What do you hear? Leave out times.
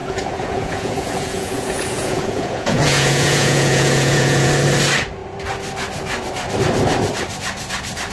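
A rug being brushed, heard as stretches of rapid strokes broken by abrupt cuts.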